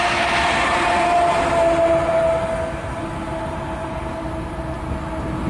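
Rear pusher locomotive of a loaded oil train, a Union Pacific GE diesel, passing close by and moving away: engine, wheels and rails with a steady whine that drops slightly in pitch as it goes by. The sound falls off about two and a half seconds in as the train recedes.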